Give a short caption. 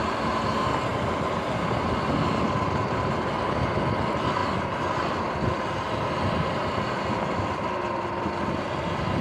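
Sur-Ron X electric dirt bike running along a path, its motor whining over a steady rush of noise.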